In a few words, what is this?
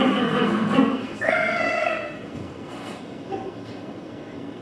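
human voice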